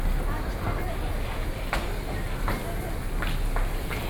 Taipei Main Station, Taiwan - Soundwalk
walking into the Taipei Main Station, Sony PCM D50 + Soundman OKM II
台北市 (Taipei City), 中華民國